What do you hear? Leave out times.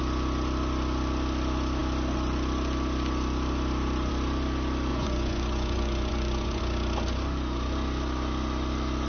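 Wolfe Ridge 28C gas-powered log splitter's engine running steadily.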